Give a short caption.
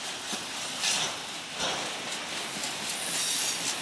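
Autorack freight cars rolling past, wheels clattering and clicking over the rails.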